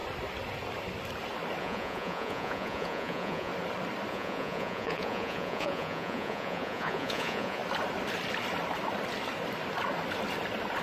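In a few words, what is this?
stream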